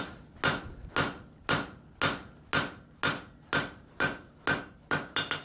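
Hand hammer striking a glowing steel bar on an anvil, steady blows about two a second, each with a short metallic ring. The smith is drawing the bar out to the parent bar's thickness.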